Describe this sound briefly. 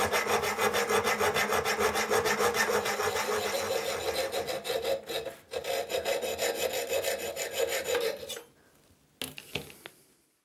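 A hacksaw cutting through a 3 mm thick copper plate held in a vise, in quick, steady back-and-forth strokes.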